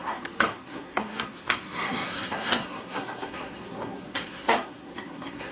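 Plates and cutlery clinking and clattering in irregular sharp knocks while sandwiches are made, with a short stretch of scraping about two seconds in.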